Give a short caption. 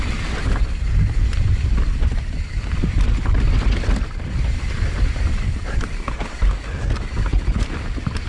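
Mountain bike riding down a dirt bike-park trail, with wind buffeting the microphone in a steady low rumble. The tyres crunch over dirt and rock, and the chain and frame give a constant run of short rattles and knocks over the bumps.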